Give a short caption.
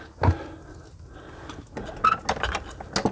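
A few sharp, irregular clinks and knocks of hard objects.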